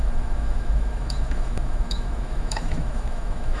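A few sparse computer mouse clicks over a low steady hum.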